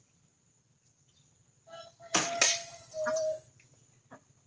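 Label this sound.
air rifle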